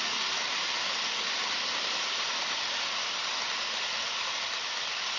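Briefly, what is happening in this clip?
HO-scale model trains rolling along the track, their wheels and running gear making a steady hissing rattle.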